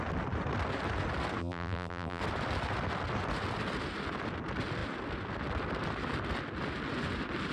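Steady rushing wind and road noise from a moving car, the airflow buffeting the microphone.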